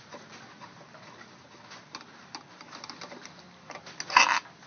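Small clicks and ticks of hands and a flathead screwdriver working the air filter cover of a small Briggs & Stratton mower engine, then one short, louder plastic scrape and rattle about four seconds in as the cover is worked loose.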